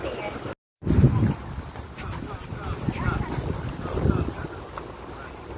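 Wind buffeting the microphone, an uneven low rumble in gusts, with faint voices in the background. The sound drops out to silence briefly just before a second in.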